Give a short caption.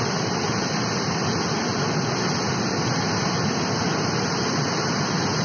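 River in full flood pouring over a dam spillway: a loud, steady rushing roar of turbulent muddy water that never lets up.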